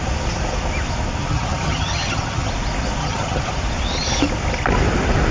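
Coot chicks giving two faint, high, arching begging calls over a steady low background rumble, with one short sharp call or knock near the end.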